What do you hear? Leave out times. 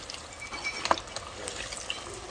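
Battered cauliflower pieces deep-frying in a pot of oil: a steady sizzling hiss full of small crackles and pops.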